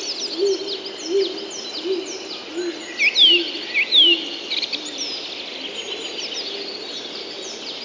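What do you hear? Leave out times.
Woodland chorus of small songbirds.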